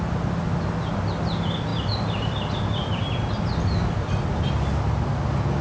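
A songbird singing a quick run of high chirps and short trills for about four seconds, over a steady low rumble.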